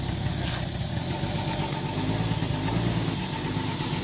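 A Ford 300 inline-six engine in a 1980 Ford van idling steadily: an even, pulsing low rumble with a faint steady whine over it.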